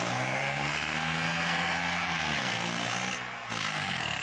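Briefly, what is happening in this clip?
Swaraj 855 tractor's three-cylinder diesel engine revved hard again and again while the tractor is held up on its rear wheels in a wheelie.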